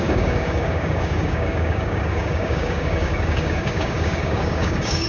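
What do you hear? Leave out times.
Open-air passenger car rolling along a short railroad: a steady low rumble of wheels on rail with scattered clicks.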